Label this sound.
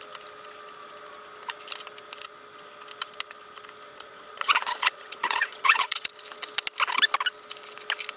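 plastic parts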